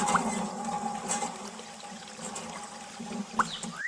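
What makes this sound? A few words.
water pouring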